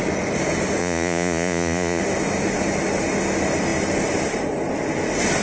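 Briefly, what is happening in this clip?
Steady jet aircraft noise in flight, heard from aboard the filming aircraft: an even, constant rushing sound.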